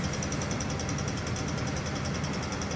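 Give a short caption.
Mobile crane's diesel engine running steadily at an even speed as it lifts rail panels, with a steady high-pitched whine above the engine note.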